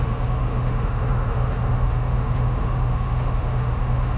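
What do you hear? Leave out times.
Semi truck's diesel engine running as the truck creeps along at low speed, a steady low drone heard from inside the cab.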